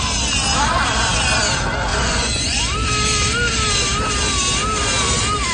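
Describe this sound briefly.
Axial SCX10 Pro rock crawler's Fusion Pro 2300kv brushless motor and geared drivetrain whining as it crawls up rock, the pitch rising and falling with the throttle.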